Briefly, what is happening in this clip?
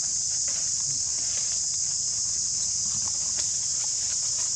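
Steady, high-pitched drone of a chorus of insects, with faint scattered rustles and clicks of dry leaves as the macaques move over the ground.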